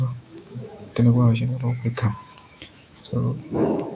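A man speaking softly in two short stretches, with a few faint clicks in the pauses.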